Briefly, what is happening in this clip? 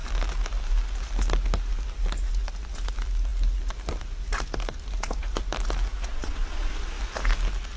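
Steady rain falling, with many sharp drop strikes over an even hiss and a constant low rumble underneath.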